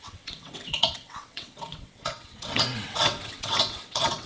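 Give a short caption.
Hand oil-suction pump being worked in a rotary cutter's gearbox to draw out old gear oil.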